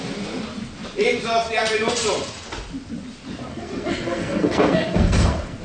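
Voices speaking indistinctly, with a heavy, low thump near the end.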